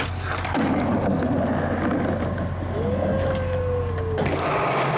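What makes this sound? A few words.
skateboard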